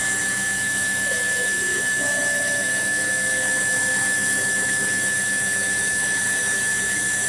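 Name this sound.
CNC router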